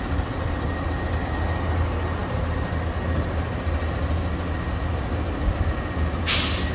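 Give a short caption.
Peterbilt garbage truck's engine running with a steady low rumble as the truck creeps closer.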